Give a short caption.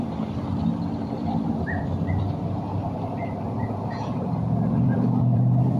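Road traffic on a two-lane road: engines running as cars and trucks pass.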